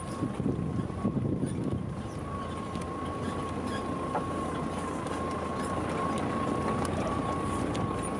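Vehicle driving slowly over a rough dirt mountain track, heard from inside: engine running with a dense rumble, scattered knocks and rattles, and a steady whine held at one pitch.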